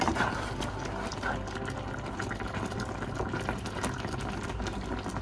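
Creamy sauce with pork chops simmering and bubbling in a nonstick frying pan, with many small pops.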